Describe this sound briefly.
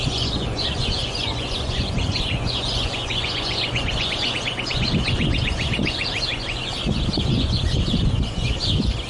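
Birds singing a dawn chorus of rapid repeated chirps and trills, over the low steady drone of a lobster boat's engine.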